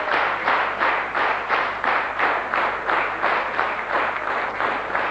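An audience clapping in unison, a steady rhythmic applause of about three claps a second.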